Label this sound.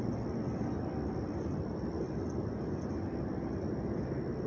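background noise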